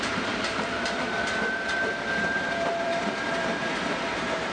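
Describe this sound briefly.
DB class 232 'Ludmilla' V16 diesel locomotive passing with its train: a steady engine drone with the wheels clicking over the rail joints.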